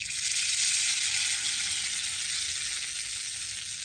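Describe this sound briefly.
Small wood fire crackling faintly.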